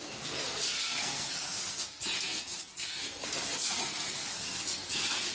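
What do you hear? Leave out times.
Vertical form-fill-seal snack packing machine with a multi-head weigher running: a steady mechanical clatter and hiss.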